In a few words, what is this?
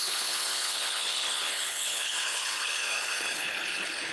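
angle grinder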